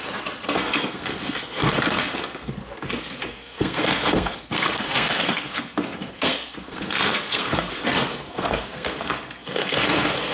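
Gift-wrapping paper rustling and crinkling as a large wrapped present is unwrapped by hand, with a few sharper crackles partway through.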